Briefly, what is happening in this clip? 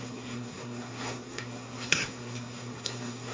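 Metal fork clinking and scraping on a plate while noodles are twirled and eaten.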